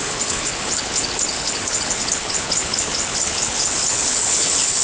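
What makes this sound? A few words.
insect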